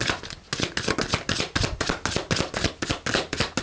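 Tarot cards being shuffled by hand in an overhand shuffle: a quick run of crisp card slaps and flicks, several a second, with a short pause about half a second in.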